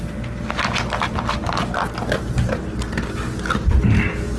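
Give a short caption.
Dogs and puppies crunching dry kibble from a bowl.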